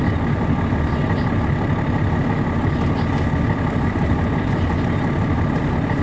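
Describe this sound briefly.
A Caterpillar C13 diesel engine in an MCI D4500CL coach, heard from inside the bus, running at steady revs with an even drone.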